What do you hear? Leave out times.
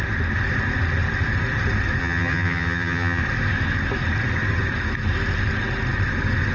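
Weight-shift microlight trike in flight: its pusher engine runs at a steady cruise, with air rushing past the open cockpit.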